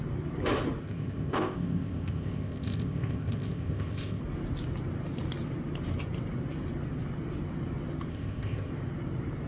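Cat licking a creamy lickable treat from a squeezed tube: a run of small, quick tongue clicks. Two louder brief noises come about half a second in.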